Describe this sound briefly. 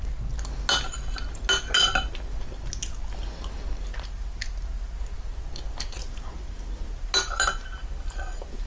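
Close-miked chewing of dolma, soft stuffed vine leaves with a rice filling, with wet mouth clicks and smacks.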